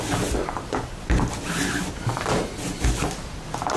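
Paracord being pulled through the strands of a Turk's head knot on a pinned jig: rustling, sliding friction of cord against cord, broken by a few short handling clicks.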